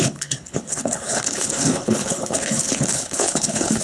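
Plastic wrap being pulled off a cardboard box, crinkling continuously with many small crackles.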